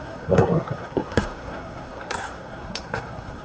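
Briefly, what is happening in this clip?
A metal spoon stirring soybeans braising in soy sauce in a nonstick pot, clinking and scraping against the pot several times at irregular moments, over the steady soft hiss of the liquid simmering down.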